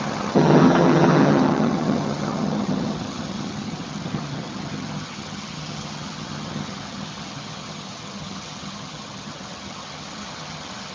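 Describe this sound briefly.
Heavy rain pouring steadily in a thunderstorm.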